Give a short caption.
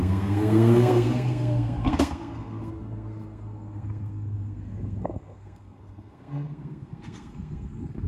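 A car passing on the street.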